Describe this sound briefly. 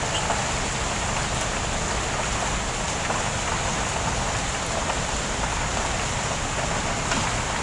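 Light rain falling: a steady, even hiss.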